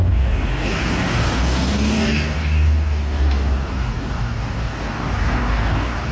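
City street traffic: a low engine rumble with tyre and road noise from passing vehicles, swelling about one and a half to two and a half seconds in and then easing.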